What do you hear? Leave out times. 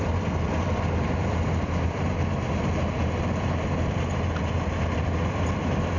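John Deere combine's diesel engine running steadily at a standstill, a continuous low hum under a broad mechanical noise.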